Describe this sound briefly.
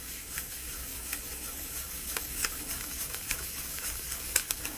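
Light clicks and taps of laser-cut plywood model parts as a wheel and its hub pin are pressed onto the axle of a wooden model cannon, with a few short wordless hums or murmurs in between.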